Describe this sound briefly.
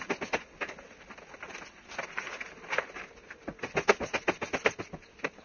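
Large sheet of carbon-fibre-pattern adhesive vinyl wrap film crackling and rustling as it is lifted off the car roof and laid back down while being positioned. The crackles are rapid and irregular.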